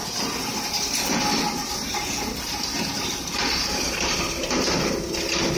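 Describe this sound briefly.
Electric bone crusher running, a steady motor hum under a continuous grinding clatter.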